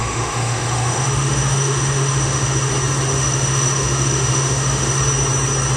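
Electric stand mixer running steadily, creaming butter, sugar and egg into a batter, with a low motor hum and a high whine. Its pitch shifts about a second in, and it cuts off near the end.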